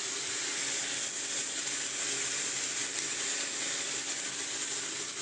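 Chicken pieces, bell peppers and pineapple sizzling steadily in a hot frying pan.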